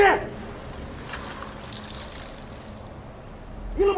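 A single short shouted drill command right at the start, falling in pitch, then a steady low outdoor rumble and hiss with faint rustling as the ranks of recruits raise their hands to salute.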